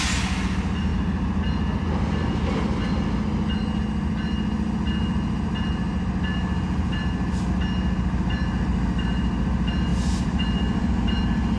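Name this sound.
diesel locomotive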